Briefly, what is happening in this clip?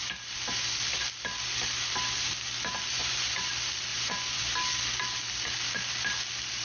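Diced onion and bell peppers sizzling in hot olive oil in a nonstick frying pan, stirred with a wooden spoon. The spoon's scrapes and knocks against the pan come in clusters now and then.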